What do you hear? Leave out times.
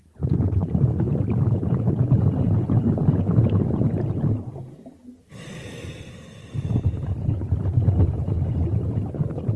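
A scuba diver breathing through a regulator underwater. Long, low bubbling exhales alternate with about five short, hissing inhales through the demand valve.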